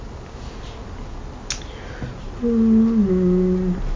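A woman humming with her mouth closed: one low note held for about half a second, then a step down to a lower note held for another half second or so. A single sharp click comes about a second before the humming starts.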